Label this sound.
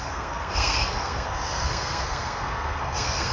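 breathing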